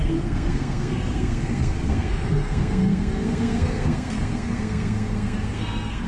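Subway train pulling out of the station and running off into the tunnel: a steady, loud rumble of wheels on rails, with a single sharp clack about four seconds in.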